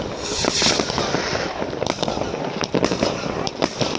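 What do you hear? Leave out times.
Fireworks going off.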